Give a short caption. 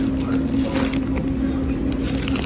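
Foil and paper food wrapping crinkling and rustling in short bursts as it is handled and opened, over the steady low hum of a car's cabin.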